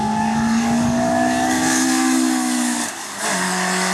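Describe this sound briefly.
Peugeot 106 sprint car's 1600cc four-cylinder engine accelerating hard past, its note climbing in pitch as it approaches.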